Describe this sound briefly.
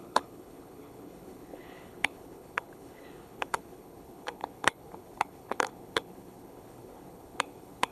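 Irregular sharp little clicks over a quiet room hiss.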